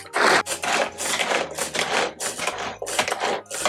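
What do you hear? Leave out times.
Pull-cord manual food chopper whirring and rattling as its cord is yanked again and again, spinning the blades through carrot in the plastic bowl.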